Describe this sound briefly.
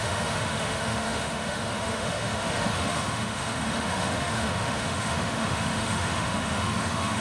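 Claas Lexion 770 TT tracked combine harvester running steadily under load while cutting and threshing rapeseed: a dense, even machine drone with a faint high whine over it.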